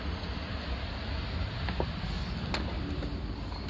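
Outdoor city ambience picked up by a handheld camera: a steady low rumble of wind on the microphone and distant traffic, with two sharp clicks of handling about two and nearly three seconds in.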